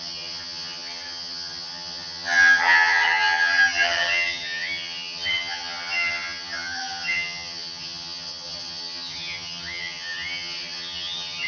Unnamed Road, Chini, Pahang, Maleisië - dawn lake chini
dawn at lake chini. we stayed in a simple hut hosted by the unforgettable mister Jones.